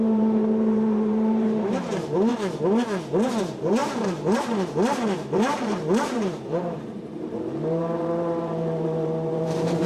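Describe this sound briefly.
BMW V12 LMR's naturally aspirated V12 race engine held at a steady raised idle.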